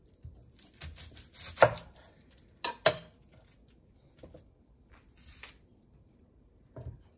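Chef's knife cutting an onion on a wooden cutting board: a few separate knocks and cuts, the loudest about one and a half seconds in, with a short rustle a little past the middle.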